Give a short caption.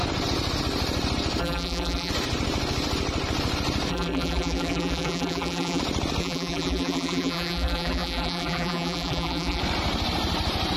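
Engine-driven homemade circular sawmill running steadily.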